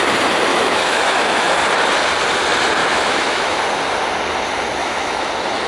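Handheld gas torch hissing steadily as its flame chars the top of a wooden fence post.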